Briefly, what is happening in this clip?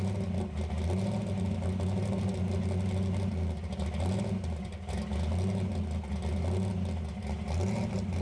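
Chevrolet Nova SS V8 idling through its exhaust.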